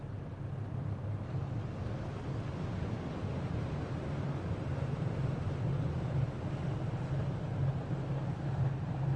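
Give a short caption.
A steady low hum under a rushing noise, growing slowly louder.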